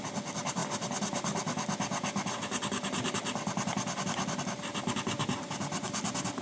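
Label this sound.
pencil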